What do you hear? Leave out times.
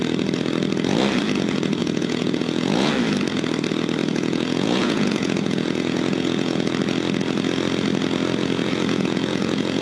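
Desert Aircraft DA-150 twin-cylinder two-stroke petrol engine of a large RC model plane, running uncowled on its first start, with the propeller turning. It runs steadily with a few brief wobbles in speed.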